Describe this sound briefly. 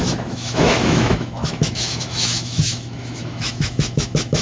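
Copic alcohol marker rubbing on paper in quick, small circular strokes: a rapid run of short scratchy rubs, over a faint steady hum.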